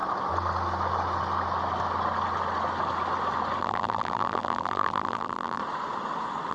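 Small mountain stream cascading over mossy rocks: a steady rushing and splashing of water, a little quieter near the end.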